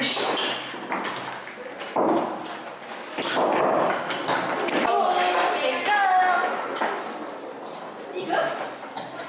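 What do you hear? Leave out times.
Foosball game in play: the hard plastic ball knocking off the plastic figures and the table's wooden sides, with the rods clacking, in many sharp, irregular knocks.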